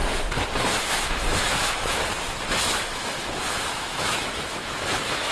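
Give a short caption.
Quilted blanket rustling and swishing as it is pulled and draped over a wooden ridge pole, in several bursts of fabric noise.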